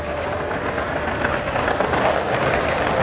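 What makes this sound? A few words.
skateboard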